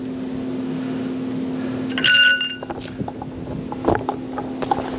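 Steel trampoline tube clinking and ringing once, briefly, about halfway through as it is handled, followed by a few light clicks and knocks of the parts being fitted.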